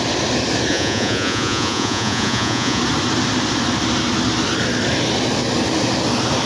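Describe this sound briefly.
A New Holland combine harvester running at close range as it cuts wheat, making a loud, steady mechanical drone with a constant low hum.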